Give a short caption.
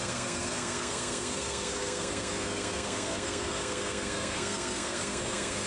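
Wood-Mizer LT70 bandsaw sawmill running, a steady machine drone with a constant low hum under a broad hiss.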